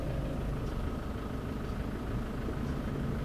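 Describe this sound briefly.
Petrol dispenser running as fuel is pumped into a scooter's tank: a steady low hum.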